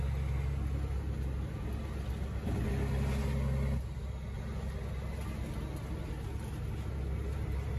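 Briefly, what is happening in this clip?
Caterpillar 3306 diesel engine of a 1999 Ford Sterling truck running hard and steady.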